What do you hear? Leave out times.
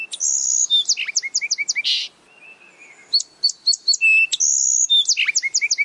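Sparrows chirping and singing: repeated phrases of fast, high trills and chirps, some with falling buzzy notes, separated by short pauses.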